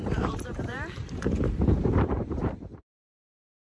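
Wind buffeting the phone microphone, with some voice sounds mixed in. The sound cuts off suddenly to silence about three seconds in.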